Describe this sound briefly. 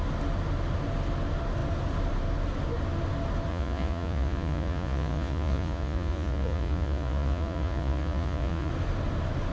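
Walt Disney World monorail train running at speed, heard from inside the cabin: a steady low rumble with a constant tonal hum from its drive.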